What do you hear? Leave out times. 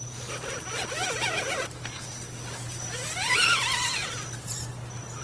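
Electric motors and gear drives of radio-controlled scale rock crawlers whining as they climb over rocks.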